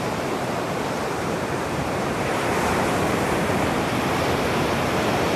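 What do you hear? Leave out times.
Ocean surf breaking on the shore.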